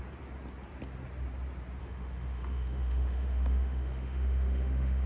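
A motor vehicle's engine running steadily nearby, a low hum that grows louder from about halfway through. Near the start, a couple of sharp knocks of a tennis ball on a racket.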